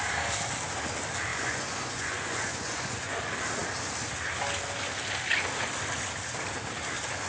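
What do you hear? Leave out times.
Garden hose spray nozzle hissing steadily as its jet of water hits a car's alloy wheel and tire, rinsing off the degreaser foam.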